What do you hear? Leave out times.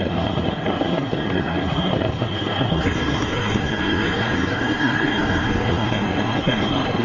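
Military helicopter's turbine engine and rotor heard from inside the cabin with the side door open.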